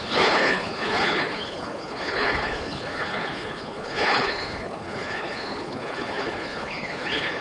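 A person breathing hard close to the microphone, soft noisy breaths coming about once a second.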